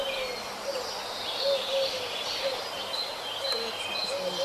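Small birds chirping and singing, with a steady run of short, low, arched piping notes, about two a second, beneath them.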